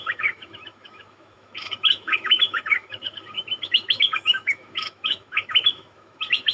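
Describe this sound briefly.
Stripe-throated bulbul singing: runs of quick, rapid notes delivered in four or five phrases with short pauses between them.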